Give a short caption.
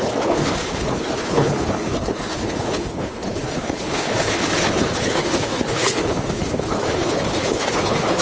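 Twin-shaft industrial shredder running under load, its rotors crunching and tearing through a small van's steel body, with frequent cracks and snaps over the steady drone of its drive.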